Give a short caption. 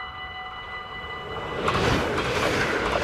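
Dutch level-crossing bells ringing steadily.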